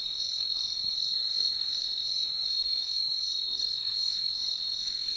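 Insects trilling: one steady high-pitched trill, with a fainter chirp pulsing above it about twice a second.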